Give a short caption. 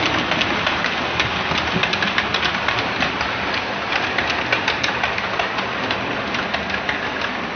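Model railway train running on the layout's track: a steady rattle of wheels clicking over the rail joints with a motor hum underneath.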